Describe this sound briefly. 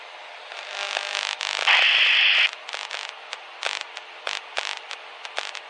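Static on a light aircraft's radio and intercom feed.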